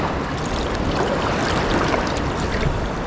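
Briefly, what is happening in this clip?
Sea kayak being paddled on a gently rippled sea.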